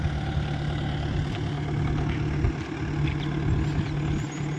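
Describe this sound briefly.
Tata Super Ace pickup's diesel engine idling steadily.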